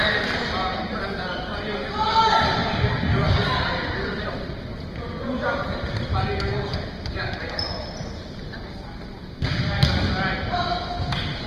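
Indistinct voices of players and spectators echoing in a school gymnasium, with occasional thuds of a volleyball on the hardwood floor; the sound gets louder about nine and a half seconds in.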